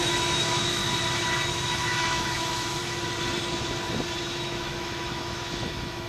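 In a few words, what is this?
diesel locomotive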